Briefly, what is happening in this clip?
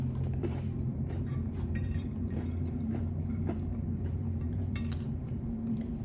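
Eating sounds.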